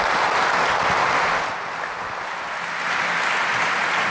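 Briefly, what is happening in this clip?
Audience applauding.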